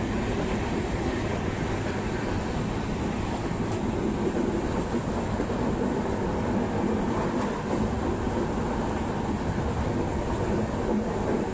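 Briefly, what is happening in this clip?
Passenger train running, heard at an open carriage window: a steady, even rumble and rush of the wheels on the track.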